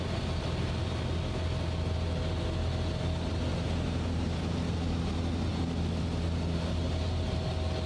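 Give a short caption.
Single piston engine and propeller of a small high-wing light aircraft running steadily in level flight, heard from inside the cockpit as an unchanging loud hum with a strong low note.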